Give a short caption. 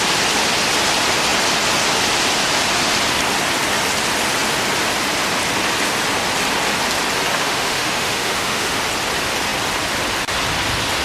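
Torrential rain from a cloudburst pouring steadily onto trees, foliage and grass, an even wash of noise.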